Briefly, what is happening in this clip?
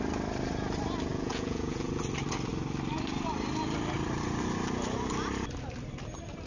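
Horse hooves clip-clopping on a road among horse-drawn carts, with voices in the background.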